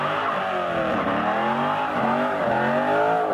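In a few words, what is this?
car engine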